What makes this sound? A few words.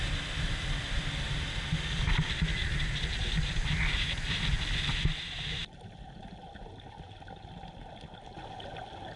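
motorboat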